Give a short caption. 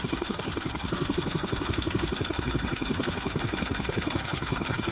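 Husqvarna 610's single-cylinder four-stroke engine idling steadily.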